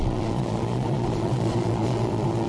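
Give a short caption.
Steady low machine hum with a faint even hiss in a small room, unchanging throughout.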